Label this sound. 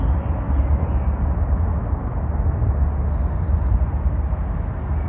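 cat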